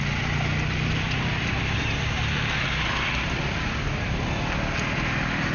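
A low steady hum, fading out about halfway through, over a steady background hiss.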